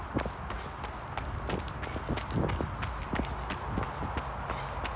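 Running footsteps on a gravel path, about three crunching strides a second, over a steady low rumble.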